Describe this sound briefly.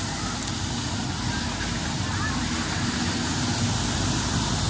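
Steady outdoor street ambience.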